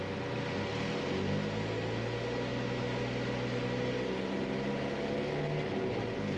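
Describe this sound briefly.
Off-road race car's engine running on a chassis dyno. Its exhaust goes through a silencer that is wider along its whole length.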